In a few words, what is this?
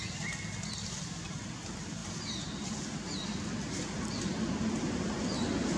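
ambient rumble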